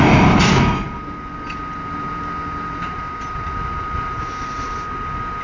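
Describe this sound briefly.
Large crawler mining shovel travelling on its tracks: a steady high whine under a low rumble.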